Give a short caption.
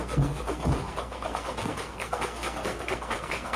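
A plastic shaker cup being shaken hard and fast.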